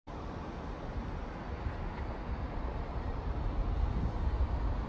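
Steady rushing outdoor noise with a heavy, fluctuating low rumble, starting suddenly just after the beginning.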